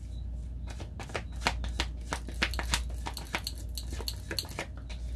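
A deck of tarot cards being shuffled by hand: an irregular run of quick, light papery clicks, several a second.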